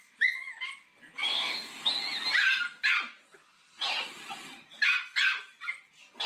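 A puppy barking and yipping in about four bouts, with sharp short yaps among them.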